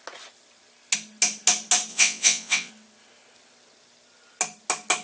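Hammer blows on steel held in a bench vise, each ringing: a run of seven quick strikes, a pause, then five more, about four a second.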